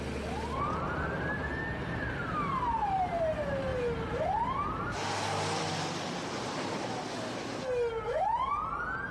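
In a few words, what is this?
police siren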